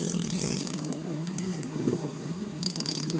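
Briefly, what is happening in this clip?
Spinning reel being cranked steadily under load, its gears whirring, as a hooked smallmouth bass is reeled to the boat.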